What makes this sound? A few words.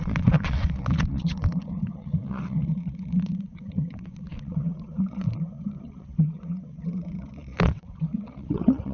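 underwater ambience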